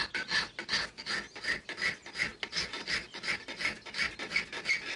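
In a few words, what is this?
file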